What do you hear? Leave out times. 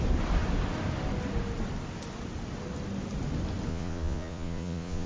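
Steady rain falling.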